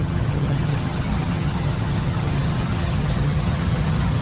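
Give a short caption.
High-speed water taxi under way: its engines running with a steady low hum under the loud rush of the churning stern wake.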